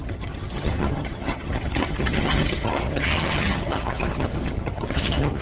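Crunchy biting and chewing of a double-fried, buttermilk-battered chicken fillet, the crispy coating crackling in short faint ticks.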